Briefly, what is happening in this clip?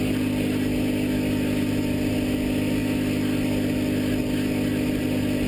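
Hytrack HY-920 buggy's 450 cc engine running at steady revs while driving, heard from the cockpit.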